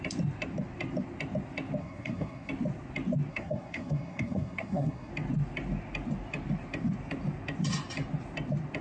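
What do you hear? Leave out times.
Automatic soldering machine running.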